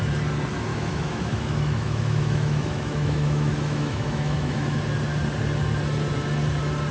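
Surface grinding machine running with a steady, even motor hum.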